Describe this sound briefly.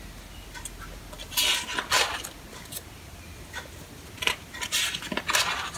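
Stiff pages of a spiral-bound photobook being turned by hand.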